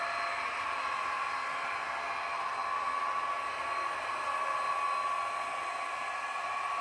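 Model train running on a layout's helix: the steady whir of the locomotive's motor and gearing, with a constant high whine and the wheels rolling on the track.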